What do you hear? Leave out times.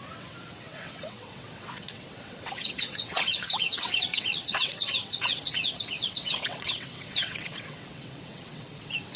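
A bird calling in bursts of quick, high, falling notes.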